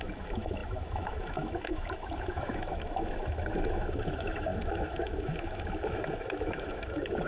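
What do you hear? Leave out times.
Muffled underwater water noise picked up by a camera held below the surface: a steady low rumble with gurgling, sloshing movement that swells and fades, and occasional faint clicks.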